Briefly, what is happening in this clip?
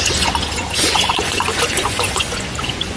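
Water poured from a plastic bottle into a titanium mug, splashing and trickling.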